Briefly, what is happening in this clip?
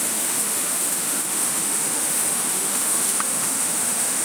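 Small forest stream running with a steady, even rush of water.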